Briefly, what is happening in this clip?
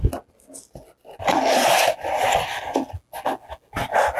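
Cardboard and paper being handled, rubbed and shifted on a cutting mat, in irregular bursts of rustling and scraping with small knocks.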